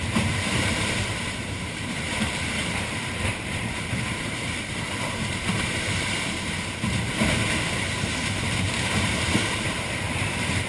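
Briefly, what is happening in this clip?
Wind buffeting the camera's microphone and water rushing and slapping along the hulls of a Wharram Tiki 38 sailing catamaran under way in choppy sea.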